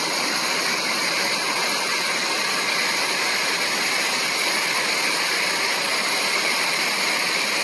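Steady rush of wind and tyre noise inside the cabin of a Rimac Nevera, a four-motor electric hypercar, accelerating flat out at over 230 km/h.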